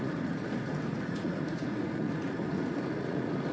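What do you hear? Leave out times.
Märklin HO model trains running on the layout, giving a steady running noise of motors and wheels on the track.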